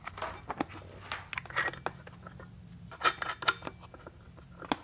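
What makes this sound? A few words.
ratchet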